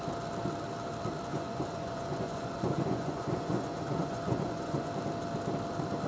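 Distant fireworks rumbling faintly over a steady background hiss, growing a little stronger from about two and a half seconds in, with no sharp individual bangs.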